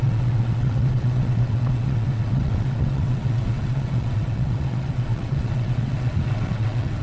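Car driving along a wet road, heard from inside the cabin: a steady low engine hum over an even rumble of tyres and road noise.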